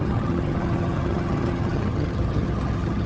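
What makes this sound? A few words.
engine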